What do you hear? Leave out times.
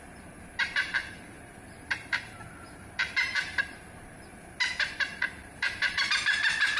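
Oriental pied hornbill calling.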